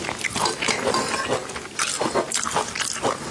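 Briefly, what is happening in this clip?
Close-miked wet slurping and chewing of glass noodles in sauce, a steady run of quick sticky clicks and smacks.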